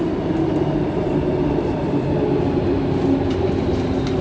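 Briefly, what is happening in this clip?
Steady running hum inside a Sydney Trains Waratah carriage.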